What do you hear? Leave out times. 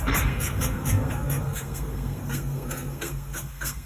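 Flat brush stroking and dabbing oil paint onto a gessoed panel: a faint, irregular scratchy rasp of bristles on the board, over a low steady hum.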